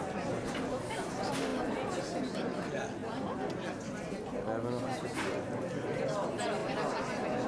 Rotterdam, Westblaak, Cinerama Lounge - Cinerama Lounge
People having drinks & after-movie talks, in the lounge of the Cinerama movie theater.
Rotterdam, The Netherlands, March 2010